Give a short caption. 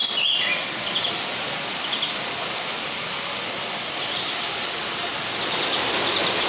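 Wind rustling through the leaves of willow trees.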